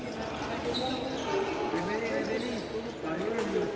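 A few sharp badminton racket strikes on a shuttlecock, about one, two and three and a half seconds in, over people talking.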